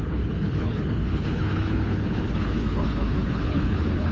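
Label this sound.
race car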